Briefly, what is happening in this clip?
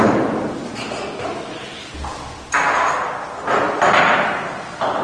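Glass beakers and bottles being set down and moved on a lab bench: about six sharp knocks and clinks, each trailing off in the room's echo.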